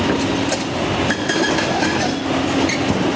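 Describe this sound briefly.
Hydraulic breaker hammer on a Caterpillar 349E excavator pounding a concrete wall in a fast, continuous rattle of blows. In places the strikes ring out more sharply.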